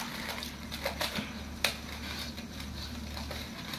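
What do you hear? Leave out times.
Hands kneading wheat-flour dough in a steel bowl: irregular squishing and scrunching, with occasional sharper knocks.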